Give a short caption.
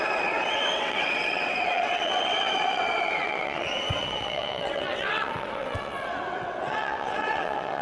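Players and staff shouting and calling to each other across the pitch, heard clearly in an empty stadium with no crowd noise.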